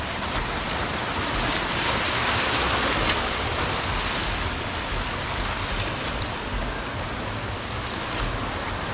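Ocean surf washing onto a beach, a steady rush that swells about two and a half seconds in, with wind rumbling on the microphone underneath.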